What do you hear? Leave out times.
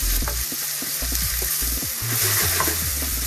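Meat browning in a frying pan with bacon and onions, sizzling steadily, with frequent short clicks and scrapes of a utensil stirring it.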